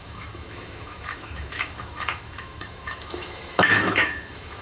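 Kitchen dishes clinking as chopped vegetables are tipped from small bowls into a mixing bowl of mashed potato: a few faint taps, then a sharp ringing clink about three and a half seconds in and a shorter one a second later.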